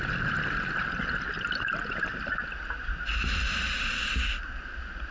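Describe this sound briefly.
Underwater, a scuba diver breathes through a regulator.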